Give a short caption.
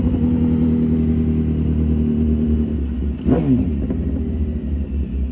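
BMW HP4 superbike's inline-four engine through a full exhaust, running at a steady note.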